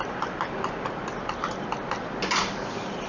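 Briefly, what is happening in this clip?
Fine-tipped blade scratching at a MacBook Pro display backlight flex cable, working through its coating to reach the traces: faint, irregular ticks and small scrapes.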